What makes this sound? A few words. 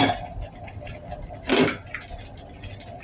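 dishes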